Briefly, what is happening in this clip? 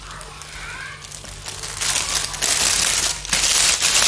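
A thin clear plastic bag and uninflated plastic balloons crinkling as they are handled and bagged.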